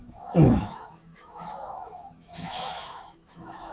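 A man breathing hard during a set of hack squats: breathy rushes of air, with a short voiced exhale that drops steeply in pitch about half a second in and another burst of breath near the middle.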